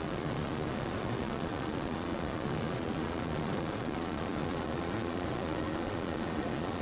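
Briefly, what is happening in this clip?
Hurricane wind with driving rain.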